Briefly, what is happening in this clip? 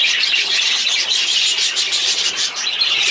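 A flock of many budgerigars chattering and chirping all at once: a dense, continuous, high-pitched warble with no pauses.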